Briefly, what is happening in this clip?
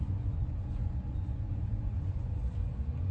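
Bus engine and drivetrain rumbling, heard inside the passenger deck while the bus is under way.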